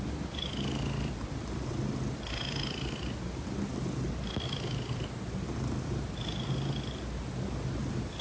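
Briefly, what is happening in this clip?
A domestic ginger cat purring faintly and steadily.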